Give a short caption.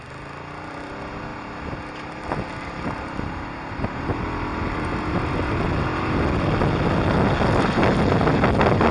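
Motorcycle engine pulling away.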